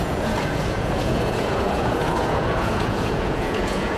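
Steady, loud hubbub of a busy indoor shopping mall: a dense murmur of crowd noise echoing in the hall, with no single sound standing out.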